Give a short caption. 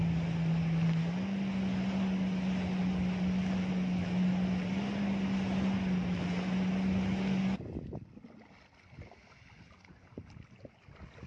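Yamaha WaveRunner jet ski engine running at speed.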